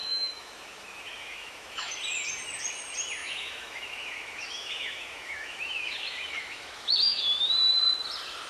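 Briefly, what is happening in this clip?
Birds chirping and calling, with a mix of short chirps and trills.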